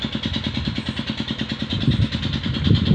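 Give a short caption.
An engine running with a rapid, even pulse, its low rumble swelling and easing several times.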